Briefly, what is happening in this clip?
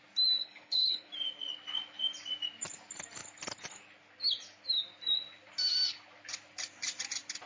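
Male Van Hasselt's sunbird (kolibri ninja) singing vigorously: a rapid run of short, sharp, high chirps and twitters.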